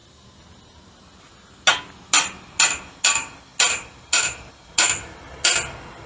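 Hammer blows driving a chisel into the sheet-steel muffler and catalytic-converter shell of a Royal Enfield Meteor 350 exhaust to cut it open: nine sharp metallic strikes about two a second, starting nearly two seconds in, each ringing briefly.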